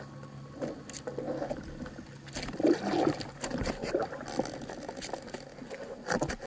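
Water moving and sloshing, recorded underwater, with scattered clicks and knocks and a few louder splashy bursts about three seconds in and just before the end; the sound cuts off suddenly near the end.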